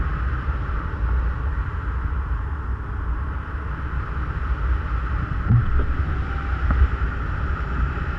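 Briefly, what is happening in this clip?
Wind rushing over the microphone of a paraglider in flight, a steady rush with a deep rumble underneath.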